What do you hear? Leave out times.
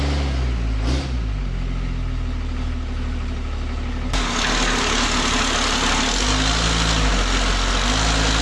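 Dodge Ram's 6.7 Cummins inline-six turbodiesel running at low speed while the truck creeps onto the trailer ramps. Its note rises and falls several times with the throttle, with a few sharp knocks along the way.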